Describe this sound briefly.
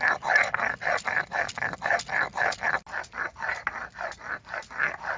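A stone muller is rubbed back and forth on a flat grinding stone (sil-batta) to grind garam masala into paste.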